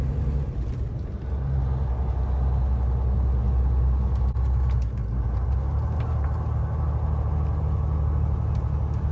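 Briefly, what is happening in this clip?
Cabover semi truck's diesel engine running under load, pulling a loaded cattle trailer, heard from inside the cab as a steady low drone.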